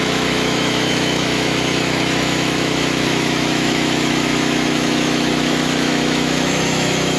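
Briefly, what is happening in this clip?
Wood-Mizer LX55 band sawmill running steadily as it saws a tulip poplar log.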